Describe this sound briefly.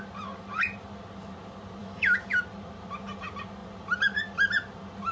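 A female cockatiel singing: phrases of short whistled chirps that sweep quickly up and down.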